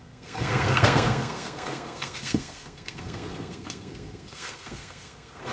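Old wooden sliding door with frosted glass panes rolling open along its track: a rumbling scrape lasting about a second. Scattered light clicks and taps follow.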